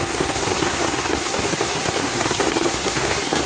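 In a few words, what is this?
water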